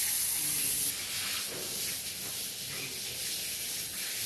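A steady high hiss, slightly louder in the first second.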